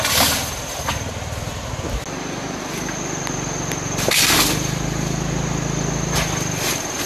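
A few sharp chopping strikes, the loudest about four seconds in, over a steady high-pitched insect drone.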